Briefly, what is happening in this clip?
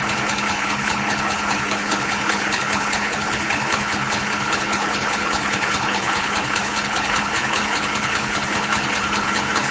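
Compact children's electric sewing machine running continuously as fabric is stitched, a steady motor whir with a fast, even stitching chatter.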